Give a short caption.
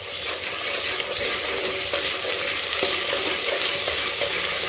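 Chopped onions and ginger-garlic paste sizzling in hot oil in an aluminium pressure cooker, stirred with a steel spoon that scrapes against the pot.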